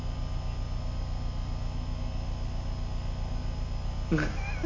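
Steady electrical mains hum and buzz, with its low overtones and a faint high whine over hiss. A voice starts about four seconds in.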